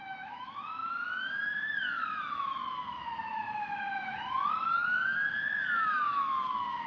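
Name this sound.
ambulance siren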